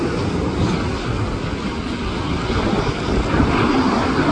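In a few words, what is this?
jet aircraft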